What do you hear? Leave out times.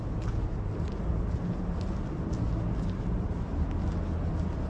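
Downtown street ambience: a steady low rumble of city traffic.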